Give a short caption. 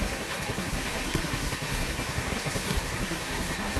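Moving Shatabdi Express train heard from outside its coach: a steady low rumble of wheels on the track with the rush of passing air, and a few faint clicks.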